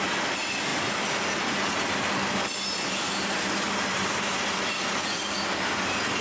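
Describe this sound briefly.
Freight train cars, mostly tank cars, rolling past close by: a steady rattle and rumble of steel wheels on the rails, with high-pitched wheel squeal now and then.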